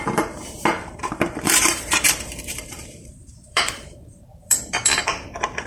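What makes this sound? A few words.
metal tools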